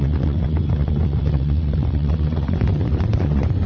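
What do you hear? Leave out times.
Helicopter noise heard from aboard the aircraft: a loud, steady low drone of engine and rotor with wind buffeting the microphone.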